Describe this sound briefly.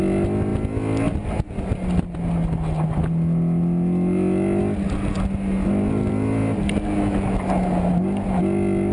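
Roadster's engine revving hard under load through an autocross run, heard from inside the open cockpit, its pitch climbing and dropping again and again with each burst of throttle and lift for the cones. A brief high beep sounds late in the run.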